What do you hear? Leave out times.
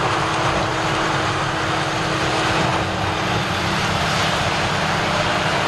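Claas Jaguar forage harvester chopping maize and blowing it into a trailer, its engine and chopping gear running steadily, with the engines of the tractors alongside.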